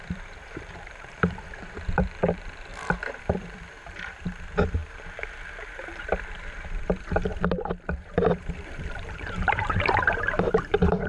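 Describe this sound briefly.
Muffled water sloshing and knocking around an underwater camera carried by a swimming snorkeler, with frequent irregular clicks over a low rumble.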